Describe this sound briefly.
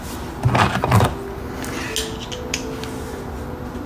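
A few small, scattered clicks and scrapes of hands handling a screw and a plastic air-box cover, as the screw is started by hand.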